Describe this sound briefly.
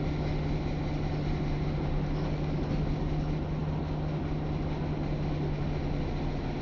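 Interior sound of a 1998 Jelcz 120M city bus with its WSK Mielec SWT 11/300/1 six-cylinder diesel and FPS Tczew four-speed gearbox.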